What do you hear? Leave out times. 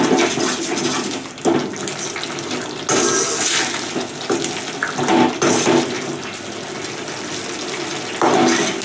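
Ladle stirring a watery vegetable masala in a stainless steel kadai: liquid sloshing and scraping against the pan.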